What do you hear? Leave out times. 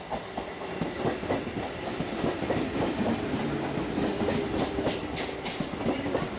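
Eastern Railway Medha-built electric multiple-unit local train running past, its wheels clicking over the rail joints in a quick, uneven clickety-clack over a steady rumble.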